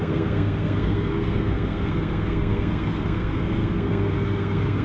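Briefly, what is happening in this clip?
A Claas Jaguar 850 forage harvester chopping maize for silage, its engine and chopping drum running steadily under load, together with the engine of the John Deere tractor pulling the silage wagon alongside.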